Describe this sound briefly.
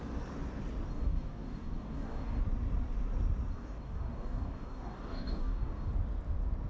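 City street traffic noise: a steady wash of passing vehicles and road noise.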